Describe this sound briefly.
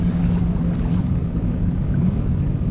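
Small skiff's motor running steadily with a low hum that wavers slightly in pitch, with wind on the microphone.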